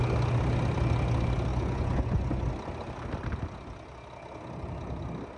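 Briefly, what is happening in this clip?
Mack MP7 10.8-litre straight-six diesel idling steadily, growing louder and softer in turn.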